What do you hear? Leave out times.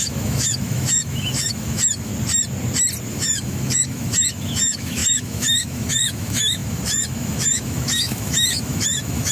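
Nestling songbirds begging in the nest.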